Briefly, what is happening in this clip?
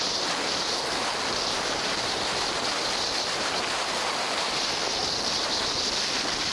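Steady rush of wind on the microphone, mixed with the hiss of a snowboard sliding over packed snow, as the rider descends a ski run.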